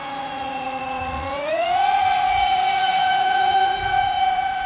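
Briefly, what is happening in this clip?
Multiplex FunJet RC model jet's electric motor and pusher propeller whining in flight, the pitch swaying slowly up and down as it passes overhead.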